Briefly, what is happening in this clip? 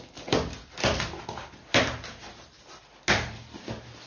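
Hands opening a taped cardboard carton and lifting out plastic bottles in clear plastic film: cardboard crackling and scraping, plastic wrap crinkling, and irregular knocks.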